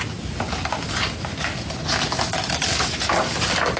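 A picture book's page being turned: faint rustling and soft taps of paper, louder in the second half.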